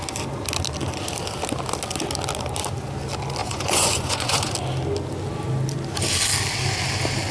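Thin plastic sheet faintly crinkling and rustling in short bursts with small clicks as it is peeled off a thawed paratha.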